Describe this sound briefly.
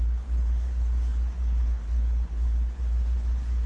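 Steady, loud deep rumble of the tank's water and rising air bubbles, with frequent brief dips in level.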